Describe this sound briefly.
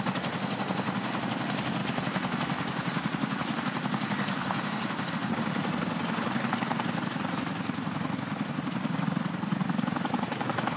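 CH-47 Chinook tandem-rotor helicopter hovering over a sling load, its twin rotors and turboshaft engines running with a steady heavy rotor noise.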